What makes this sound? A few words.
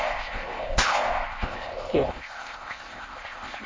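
shotgun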